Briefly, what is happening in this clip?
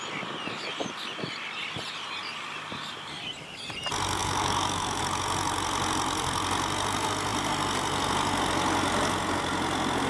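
Kubota M6040SU tractor's diesel engine running steadily under load while pulling a plow through dry soil.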